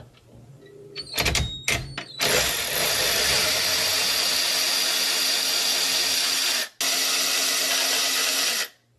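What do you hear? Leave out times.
Scattered light clicks and knocks of parts being handled.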